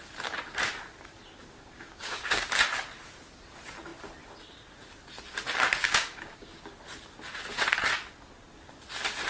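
Bible pages being turned: short, irregular bursts of paper rustling every second or two while a passage is looked up.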